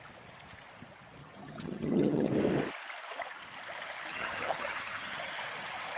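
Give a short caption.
Wind buffeting the microphone in gusts.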